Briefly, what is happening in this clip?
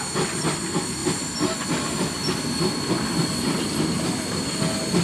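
A narrow-gauge steam freight train rolling past, its cars rumbling and clicking over the rail joints.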